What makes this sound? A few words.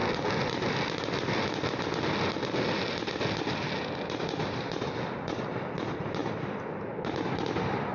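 fireworks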